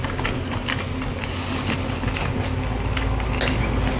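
Steamed lobster's shell being pulled apart by hand: scattered small cracks and clicks, over a faint steady low hum.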